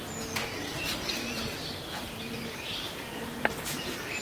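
Birds chirping and calling in the background, with a few sharp ticks. The loudest tick comes about three and a half seconds in.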